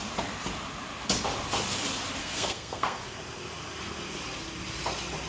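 Meat cleaver chopping roast meat on a thick wooden chopping block: sharp knocks about every half second for three seconds, then one more near the end, over a steady low hum.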